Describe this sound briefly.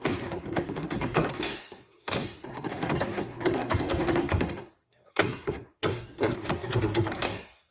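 Hand ratchet with a 10 mm socket clicking rapidly as grille nuts are run down and snugged.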